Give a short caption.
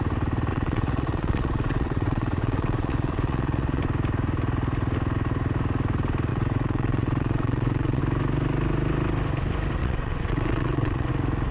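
Dirt bike engine running steadily at low, even revs, with little rise or fall in pitch.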